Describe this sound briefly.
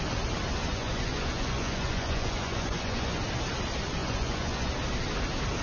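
Steady static hiss, an even rushing noise spread over all pitches that does not change, played as the 'sound' of Pluto's moon Nix.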